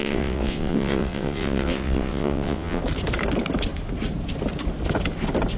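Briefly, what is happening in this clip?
Footsteps walking over sand and scattered shells, a quick irregular run of crunches and scuffs, over the low rumble of wind on the microphone.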